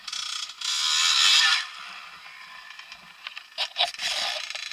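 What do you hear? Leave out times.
Dirt bike engine revving up and dropping back in repeated surges, heard thin and rasping with little low end.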